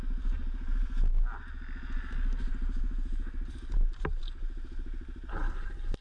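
Dirt bike engine idling steadily, with a couple of sharp knocks along the way; the engine sound cuts off suddenly about six seconds in.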